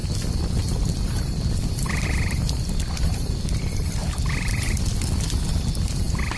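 Campfire crackling and popping over a low rumble, with an insect chorus: a steady high whine and fast high chirps pulsing a few times a second. A buzzy call, about half a second long, repeats four times, roughly every two and a half seconds.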